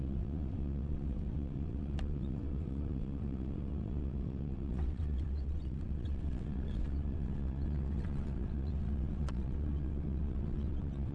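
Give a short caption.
Airbus A320 cabin noise during the landing rollout: a steady, loud rumble of the wheels on the runway and the engines, heard through the fuselage, with faint whines slowly falling in pitch and a few light clicks.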